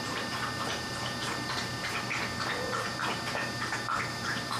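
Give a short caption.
Dachshund puppies eating from a plastic food bowl and stepping on a hardwood floor: irregular light clicks and ticks, over a faint steady hum.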